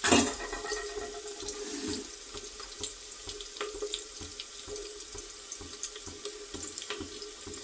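Onions and spices frying in hot oil in an open aluminium pressure cooker on a gas stove: a steady sizzling hiss with small crackles, and one sharp knock about half a second in.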